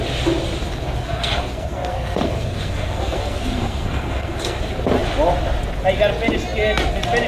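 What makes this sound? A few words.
voices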